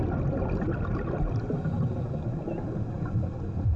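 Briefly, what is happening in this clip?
Scuba breathing heard underwater.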